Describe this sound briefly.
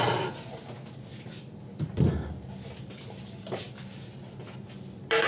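Dishes clinking and clattering as they are taken out of a wall-mounted kitchen cabinet: an irregular run of separate knocks and clinks with a few short scrapes.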